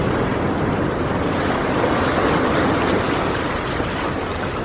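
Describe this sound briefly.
Ocean surf breaking on a beach.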